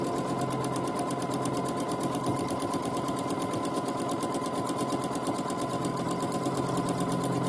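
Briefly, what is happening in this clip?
Domestic sewing machine running continuously while free-motion quilting, the needle stitching rapidly over a steady motor whine. The motor's pitch rises and falls a little now and then as the stitching speed changes.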